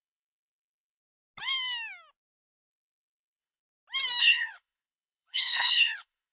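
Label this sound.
kitten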